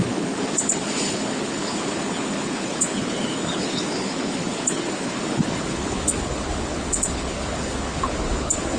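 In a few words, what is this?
river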